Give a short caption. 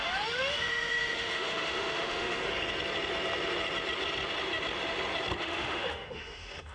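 Ryobi 40V HP brushless cordless earth auger with an 8-inch bit digging a post hole: its motor and gearbox whine up to speed and run steadily, and the pitch briefly sags and wavers under load.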